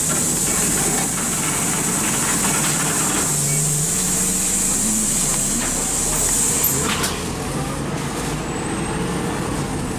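Bus heard from inside the saloon while driving along a street: a steady rumble of the running gear with the body and fittings rattling. A steady high hiss runs through the first part and cuts off suddenly about seven seconds in.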